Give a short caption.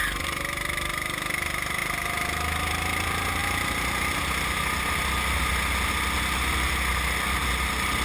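Go-kart engine running at racing speed, heard from on board the kart, its pitch sliding down and back up through the corners, with wind rumbling on the microphone.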